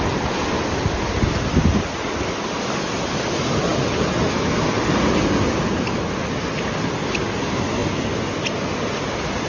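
Sea surf breaking and washing up a sandy beach, a steady rushing that swells and eases as the waves come in.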